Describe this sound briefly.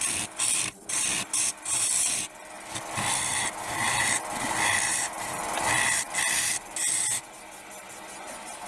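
Turning tool cutting into a spinning bowl of hard, still-wet ash on a wood lathe: a rough, hissing cutting noise.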